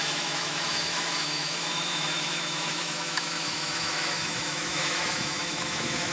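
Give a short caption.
A hexacopter's six brushless motors and propellers buzzing in flight: a steady, many-toned drone with a high whine, its pitch drifting a little as the motors adjust speed. It grows gradually fainter as the craft climbs away.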